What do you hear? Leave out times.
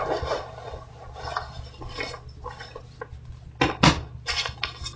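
A paper banknote crinkling and rustling as it is folded and handled.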